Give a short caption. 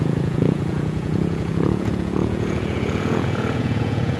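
Small motorcycle engines running at low speed over a stony riverbed, a steady hum with scattered clicks and clatter from the loose stones.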